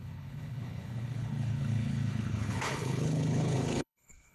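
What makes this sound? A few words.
engine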